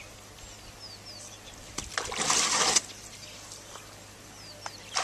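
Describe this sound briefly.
Water running and splashing in several bursts.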